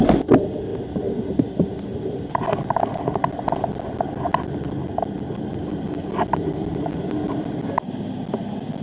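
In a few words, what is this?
street traffic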